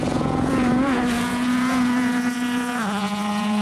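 Rally car engine pulling away at high revs, holding a steady note, with an upshift about three seconds in that drops the pitch.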